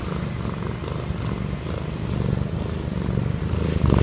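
Black Manx kitten purring steadily, a low, rapid rumble picked up at very close range, growing louder near the end.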